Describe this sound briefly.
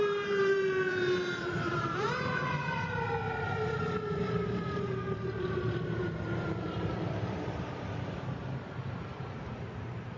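Sirens of a fire engine and a rescue ambulance wailing on an emergency run.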